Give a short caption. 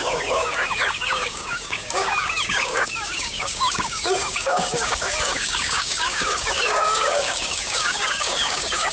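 A large flock of chickens clucking and calling, many short calls overlapping without a break.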